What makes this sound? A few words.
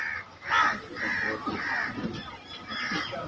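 crow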